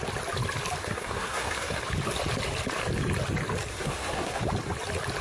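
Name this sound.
wind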